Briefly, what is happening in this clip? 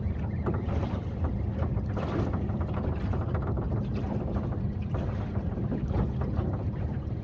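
Fishing boat's engine running steadily at trolling speed, a constant low hum, with wind buffeting the microphone.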